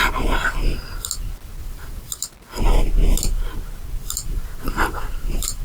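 A few faint, sharp computer mouse clicks, spaced irregularly, over near-silent room tone, with two soft low rustles in between.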